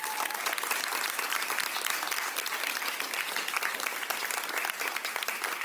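Roomful of people applauding steadily, a dense patter of many hands clapping.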